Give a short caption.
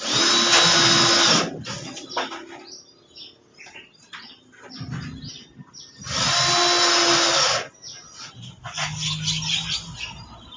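Cordless drill driving screws through ceiling panels into a light-steel ceiling frame.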